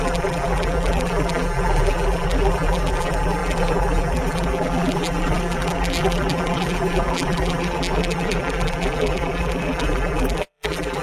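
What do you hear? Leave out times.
The engine of a 1981-built motor ferry running steadily under way, heard from on board, with a steady low hum and drone.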